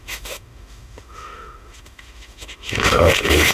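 Soft rustling and a few light ticks of a paper mailing envelope being handled, then a man starts talking near the end.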